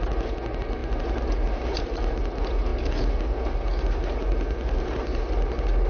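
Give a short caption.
Jeep Wrangler crawling up a rough gravel track, heard from inside the cab: a steady low engine and tyre rumble with a few sharp clicks and rattles.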